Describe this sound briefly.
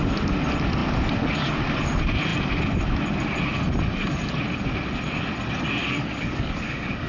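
JCB Fastrac 3190 tractor running under load as it drives a wide towed multi-section rotary mulcher over pasture: a steady, dense engine and blade din, with a few sharp knocks.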